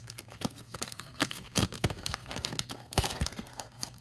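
Foil wrapper of a Pokémon card booster pack crinkling and tearing as fingers work it open: a quick, uneven run of crackles and small rips from a wrapper that is hard to open.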